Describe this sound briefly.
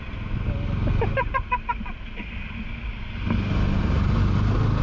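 Motorcycle engine running under way, with wind noise on the microphone.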